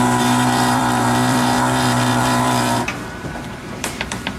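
Anajet mp5i direct-to-garment printer running with a steady mechanical hum that cuts off suddenly about three seconds in, followed by a few light clicks as buttons on its control panel are pressed.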